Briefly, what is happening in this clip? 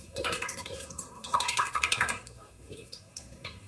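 Milk poured from a can into a bowl of raw eggs.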